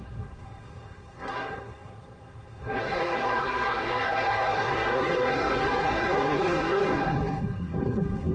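Norfolk Southern ES44DC diesel locomotive's air horn: a short blast about one and a half seconds in, then a long blast of about five seconds, the close of the grade-crossing horn signal. A low rumbling noise follows near the end.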